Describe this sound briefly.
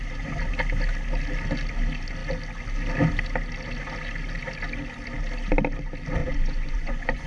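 Water rushing and splashing along a sailing dinghy's hull at speed, with gusting wind buffeting the camera microphone in an uneven low rumble that swells and drops.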